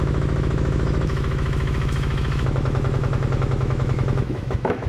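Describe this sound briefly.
Walk-behind tiller's small engine running steadily, with scattered knocks and clatter of branches thrown onto its steel trailer bed.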